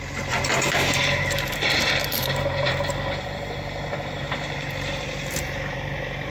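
A small metal earthing clip clinks and scrapes as it is handled and fitted by hand into an air compressor's separator housing. There are a few light clicks about a half and one and a half seconds in, over a low steady hum.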